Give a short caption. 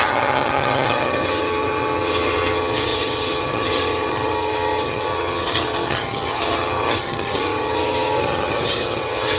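Stihl two-stroke backpack brush cutter running at high revs while cutting tall grass with a large metal blade. Its engine pitch dips and recovers several times.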